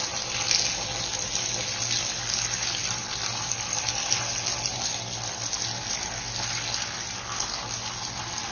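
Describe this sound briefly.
Jalebi batter frying in hot oil in a pan: a steady sizzle with fine crackling.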